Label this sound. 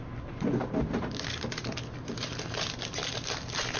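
foil wrapper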